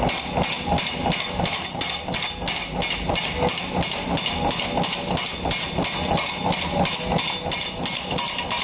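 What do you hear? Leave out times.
Little Giant mechanical trip hammer striking a press-brake spring swage in a fast, even run of blows, bending 1/8-inch bronze sheet cold to a 90-degree angle.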